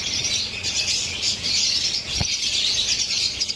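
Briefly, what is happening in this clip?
A caged flock of lovebirds chattering in a dense, continuous stream of high-pitched chirps, with wings fluttering now and then as the birds move about.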